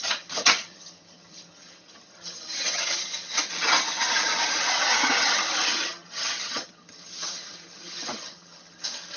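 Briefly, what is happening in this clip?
A roll of white floor underlayment being unrolled across the subfloor and pressed flat by hand: rustling and scraping of the sheet.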